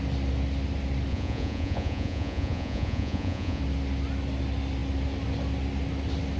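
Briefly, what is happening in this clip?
Commercial gas wok burner running at high flame, with vegetables and seafood sizzling in the wok as they are stirred.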